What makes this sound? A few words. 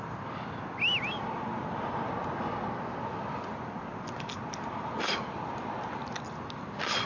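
electric fence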